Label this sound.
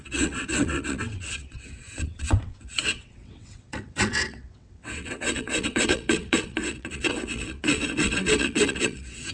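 rasp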